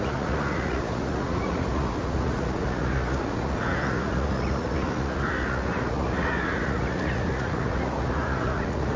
Lithuania, Utena, from the pontoon bridge
standing on the pontoon bridge